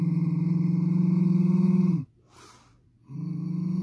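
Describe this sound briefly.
A woman's deliberate throat growl, made by tensing the throat and slowly forcing breath out, with the vocal cords or oesophagus vibrating.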